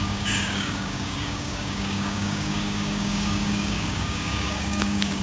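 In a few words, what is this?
crow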